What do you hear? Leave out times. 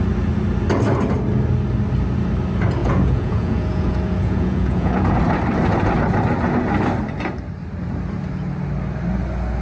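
Hitachi ZX200-3 excavator's diesel engine running steadily.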